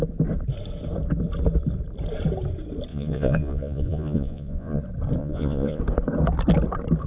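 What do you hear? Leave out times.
Muffled water noise heard by a camera held underwater: sloshing and gurgling with a low rumble and irregular knocks and clicks.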